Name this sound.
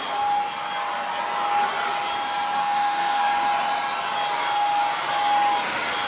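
hair dryer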